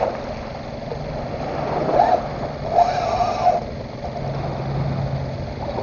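Spinning reel whirring in short spells as a hooked redfish is played on a bent rod.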